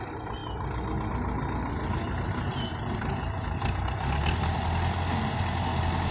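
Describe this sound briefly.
Belarus tractor's diesel engine running steadily under load while it pushes soil with its front blade.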